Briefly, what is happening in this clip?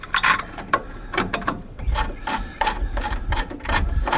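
Irregular clicking, tapping and rubbing of plastic and metal as a replacement van headlight and its housing are handled and worked into place by hand.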